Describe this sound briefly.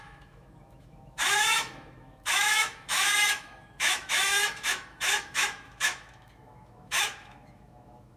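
Electric winch motor whining as it lowers a trailer rack carrying two Hobie PA 14 kayaks.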